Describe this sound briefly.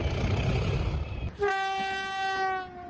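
A Class 37 diesel locomotive passing at speed, a loud rushing rumble.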